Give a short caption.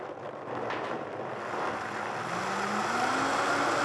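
Vitamix blender switched on.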